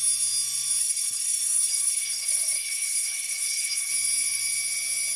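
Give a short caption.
Air assist and exhaust fan running loud.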